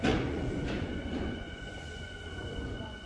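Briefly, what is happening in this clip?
Tokyo Metro 7000 series train with Hitachi IGBT-VVVF drive pulling into the platform and braking to a stop: wheel and motor noise swells, the motor whine falls in pitch as it slows, with high brake and wheel squeal.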